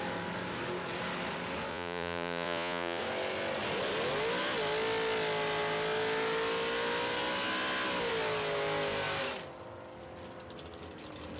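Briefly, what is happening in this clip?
All-aluminium 5.4-litre V8 of a propane-fuelled Mustang drag car doing a burnout: the engine revs up and is held at high rpm with the rear tyres spinning.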